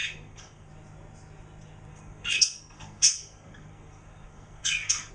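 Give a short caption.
Pet birds chirping loud.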